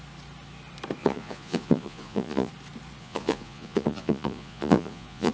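Irregular knocks and clunks, a dozen or so over several seconds, as a battery and gear are set down and shifted inside a plastic-and-foam Igloo cooler, over a steady low hum.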